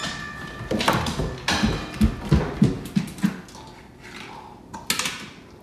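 A dog's short high whine, then a run of irregular soft thumps and clicks as the wolfdog's paws go down bare wooden stairs, with a couple more clicks about five seconds in.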